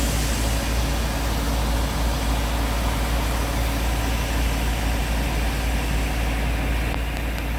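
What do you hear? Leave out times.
Diesel engines of parked fire trucks idling.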